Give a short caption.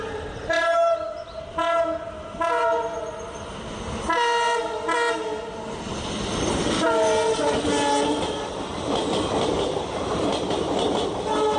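WDM-3B diesel locomotive sounding its three-tone horn in a rapid series of short blasts as it approaches.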